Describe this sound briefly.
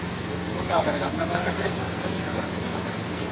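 Busy street-food stall ambience: indistinct voices over a steady hum and the frying hiss of an onion-tomato tadka on a large tawa griddle.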